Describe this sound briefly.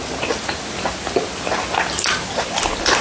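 A person eating braised salmon head from a bowl with a metal spoon: chewing and mouth sounds, with many short sharp clicks scattered throughout.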